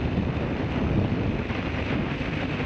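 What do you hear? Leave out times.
Wind rushing over the microphone of a camera on a moving motorcycle, with the bike's engine and road noise running underneath.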